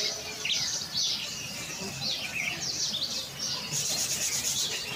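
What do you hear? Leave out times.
Whiteboard marker rubbing and squeaking across a whiteboard as words are written, with small birds chirping in the background.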